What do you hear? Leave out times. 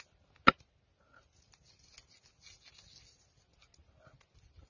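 Hands rubbing coarse salt and pepper into a raw steak on a wooden board: soft rustling and scratching of grains and skin on meat, broken by about five sharp taps.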